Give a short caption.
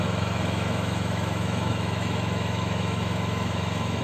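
Homemade mini tractor's small engine running steadily as the tractor drags a harrow over tilled soil.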